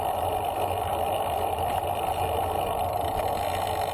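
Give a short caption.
Steady wind and road noise from riding a bicycle on a paved trail, heard on a bike-mounted action camera: wind on the microphone and tyre hum on the pavement.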